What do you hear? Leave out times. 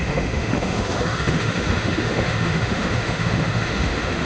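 A miniature railway locomotive's engine runs steadily as it hauls the train along the track.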